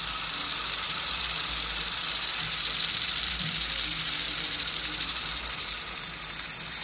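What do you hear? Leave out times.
Fidget spinner spinning freely on its centre bearing, giving a faint, even high-pitched whir that slowly dies away as it runs down.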